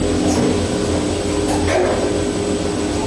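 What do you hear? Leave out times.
Inside a Schindler Eurolift traction elevator car: a steady hum from the car and its equipment, broken by a few short knocks.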